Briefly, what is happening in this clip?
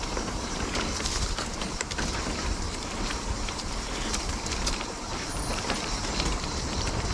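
Specialized Stumpjumper Evo Pro mountain bike ridden along a dirt trail: tyres rolling on the ground, with the chain and frame clicking and rattling over bumps. Steady wind rumble on the camera's microphone runs under it.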